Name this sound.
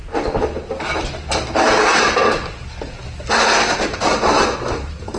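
puppies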